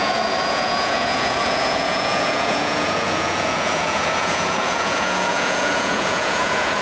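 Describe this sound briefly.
Class 66 diesel-electric locomotive running light, its two-stroke V12 engine working as it moves off, with a steady whine that rises slowly in pitch.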